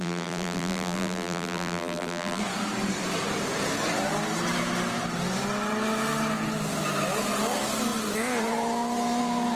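Several 1600-class autocross cars racing on a dirt track, their engines revving hard together. Their pitches rise and fall with throttle and gear changes, and one engine wavers up and down sharply near the end.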